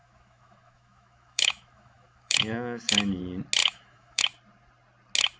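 Six sharp clicks, unevenly spaced, one for each letter of a six-letter Arabic word typed by mouse on a computer's on-screen keyboard. A short murmured voice comes between the second and fourth clicks.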